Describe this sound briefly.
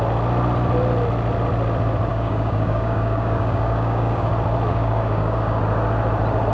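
Engines idling steadily with a low hum, with a faint wash of passing traffic.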